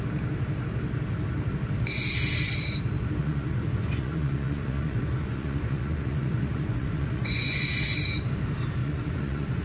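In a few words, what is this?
laser welder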